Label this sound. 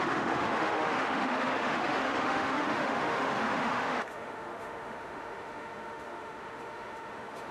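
road traffic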